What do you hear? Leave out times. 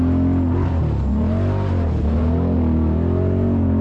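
ATV engine revving up and down again and again under a steady low drone.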